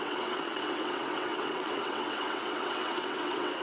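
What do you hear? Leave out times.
Small battery-powered motors on several rubbish-built robots (drinks cans, jar lids, a plastic bottle, a cardboard box) running together, a steady whir with a low and a high tone over a rattling noise.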